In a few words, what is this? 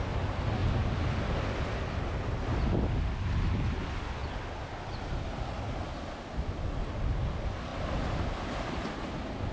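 sea waves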